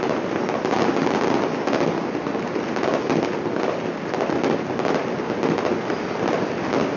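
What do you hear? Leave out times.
Fireworks and firecrackers going off all at once across a whole city: a dense, unbroken crackle of bangs.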